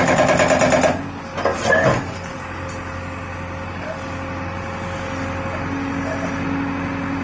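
SSI S43 hydraulic breaker on a JCB 3DX backhoe hammering its chisel into a concrete post at about nine blows a second, stopping about a second in, followed by a couple of knocks. The backhoe's diesel engine then runs steadily.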